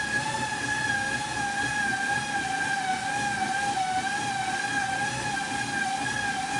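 Road bike tyres spinning on the drums of bicycle rollers under steady pedalling: a continuous whine over a low rumble, its pitch wavering slightly with pedalling speed.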